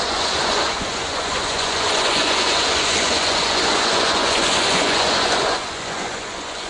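Small waves washing onto a sandy beach. The wash swells louder twice in the middle and eases off near the end.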